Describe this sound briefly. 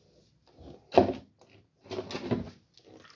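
Water sloshing in a plastic tub and pouring out of it into a small plastic cup as a betta is transferred.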